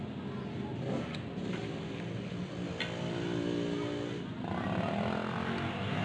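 A motor vehicle engine running steadily, its pitch shifting and its level rising about four and a half seconds in.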